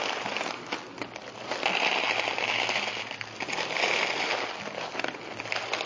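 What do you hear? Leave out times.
Frozen mixed vegetables poured from a bag into plastic meal containers, the hard frozen pieces rattling and clattering in several separate pours.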